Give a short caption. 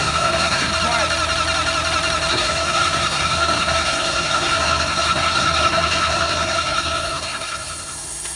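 Airless paint sprayer's pump running with a fast, even pulsing whine as it pushes paint to the spray gun.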